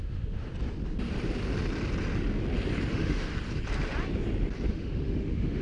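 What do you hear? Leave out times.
Wind buffeting the camera's microphone while skiing downhill, a loud, steady rumble, with the hiss of skis sliding and scraping over the snow coming and going.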